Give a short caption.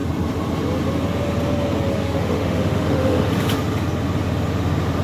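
Yanmar AW82V rice combine harvester's diesel engine running as the tracked machine drives along, a loud steady low rumble with a fast even pulse.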